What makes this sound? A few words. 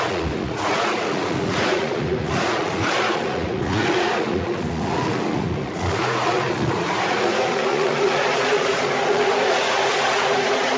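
monster truck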